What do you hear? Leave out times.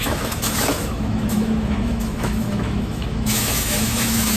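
Packaging being handled: a styrofoam insert lifted out of a cardboard box.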